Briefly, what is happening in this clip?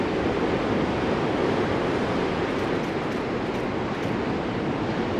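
Ocean surf breaking on a beach: a steady wash of noise, with no single wave crash standing out.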